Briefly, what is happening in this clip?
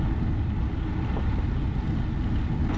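Wind rushing over a bike-mounted GoPro's microphone.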